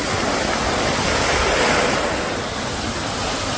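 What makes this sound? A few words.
ocean waves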